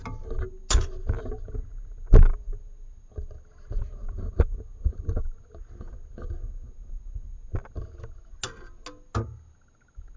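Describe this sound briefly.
Irregular knocks and clicks from handling: the steel jaw of a pair of old limb clippers set down and shifted against a belt grinder's steel work rest.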